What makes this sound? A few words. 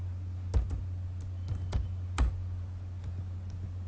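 computer keyboard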